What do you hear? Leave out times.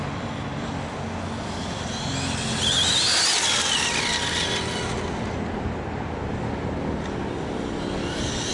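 Brushless electric motor of an Arrma Infraction 6S RC car whining as it accelerates and passes on asphalt, with tyre noise and squeal.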